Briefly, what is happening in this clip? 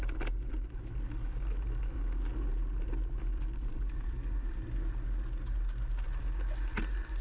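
Low rumble of wind buffeting and jolting on a bike-mounted camera's microphone as the mountain bike rolls over a rough dirt track.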